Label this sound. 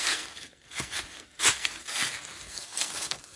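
footsteps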